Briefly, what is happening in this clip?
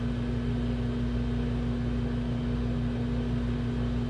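A steady machine hum with one strong constant tone, unchanging in level throughout.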